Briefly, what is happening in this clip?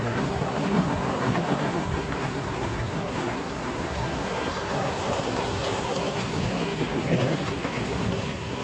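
Electric tinplate toy train running on metal track: a steady rumble and rattle of its wheels and motor.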